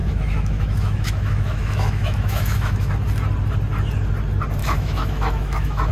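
Tibetan mastiff panting with its tongue out, in short quick breaths, over a steady low rumble.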